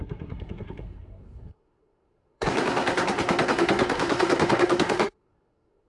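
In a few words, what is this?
machine gun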